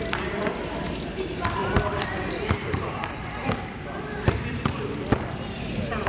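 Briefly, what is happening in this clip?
Basketball dribbled over and over on a hardwood gym floor, with voices talking in the background.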